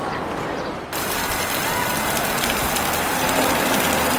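Steady outdoor city-park ambience, a rushing background noise that jumps up in level and gets brighter at a cut about a second in.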